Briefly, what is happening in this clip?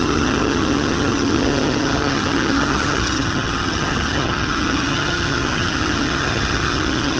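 Motorbike engine running steadily, with wind rushing over the microphone as it rides.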